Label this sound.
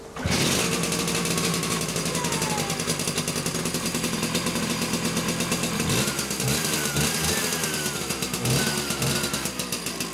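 scooter engine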